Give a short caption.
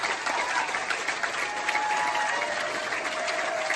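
Audience in a theatre applauding, with voices calling out and cheering over the clapping.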